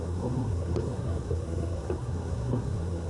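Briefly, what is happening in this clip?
Steady low background hum with about five faint, sharp clicks spread through it, typical of a computer mouse being clicked while working in software.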